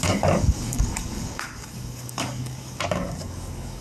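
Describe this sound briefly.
Several separate clicks and soft knocks, one of them sharp, as a full-tang knife with a wooden handle is taken out of its leather sheath and handled on a slatted wooden table.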